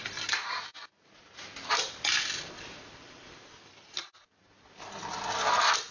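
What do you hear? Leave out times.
Fingerboard tricks on a Blackriver fingerboard bench: sharp clacks of the board popping and landing, with the small wheels rolling along the bench in between.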